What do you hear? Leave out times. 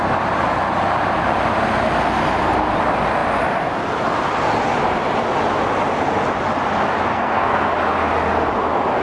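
Steady motorway traffic.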